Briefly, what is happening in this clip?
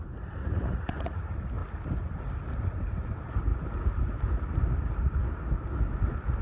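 Wind buffeting the microphone over the rush and splash of water along a sailing yacht's hull as it moves at speed.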